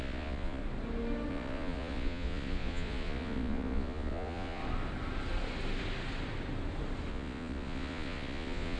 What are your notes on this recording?
short walk in the Intercontinetal Hotel lobby, (Sony PCM D50, OKM2)